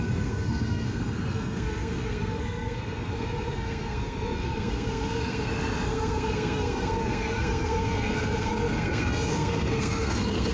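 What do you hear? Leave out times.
CSX ET44AH locomotive's Nathan K5HL five-chime air horn sounding two long blasts, the opening of the grade-crossing signal.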